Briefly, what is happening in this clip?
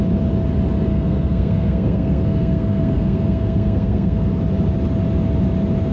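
Steady jet cabin noise aboard an Embraer E175: the drone of its GE CF34 turbofan engines and rushing air, with a steady hum running through it.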